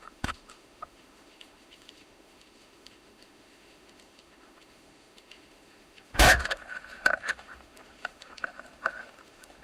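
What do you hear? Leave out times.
Wooden speargun fired underwater.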